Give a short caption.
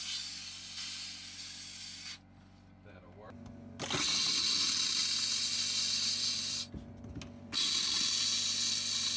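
Compressed air blowing out of a travel trailer's faucets and toilet valve to clear the water lines: several loud bursts of hissing air with spitting water. Each burst starts and stops suddenly as a fixture is opened and closed, with short quiet gaps between.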